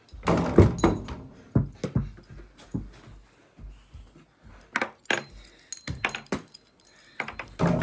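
A series of irregular knocks and rattles from small hard objects being handled close to the microphone, the loudest cluster about half a second in.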